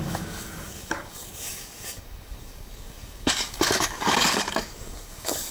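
Firewood logs handled by hand: a rough scraping as a log is pulled from a wood stack, then a run of wooden knocks and clatter as logs are set down between concrete blocks.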